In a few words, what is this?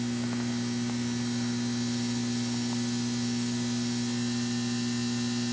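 electrical hum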